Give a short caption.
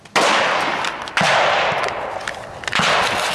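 Paper cartridge packet being torn and cut open by hand close to the microphone.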